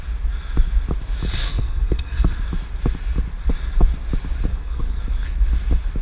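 Riding a bicycle, heard through a helmet-mounted camera: wind rumbles on the microphone, with irregular light knocks two or three times a second.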